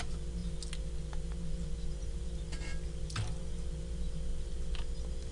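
A steady low electrical hum, with a few faint, scattered clicks of a computer mouse and keyboard being worked in a pause between words.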